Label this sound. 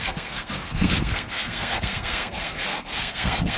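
sandpaper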